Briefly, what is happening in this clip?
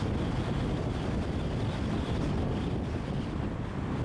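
Heavy wind buffeting on the microphone over the engine and road noise of a Porsche 944 driving at town speed.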